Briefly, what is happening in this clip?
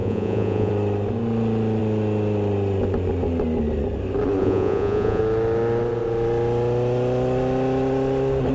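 Kawasaki Z900RS inline-four engine through a Misty Kintaro short-pipe exhaust with an L silencer, heard while riding.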